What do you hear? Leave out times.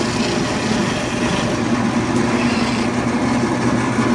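Guide Gear meat band saw running steadily, its blade cutting through deer ham and loin, meat and bone. The cutting turns harsher at times.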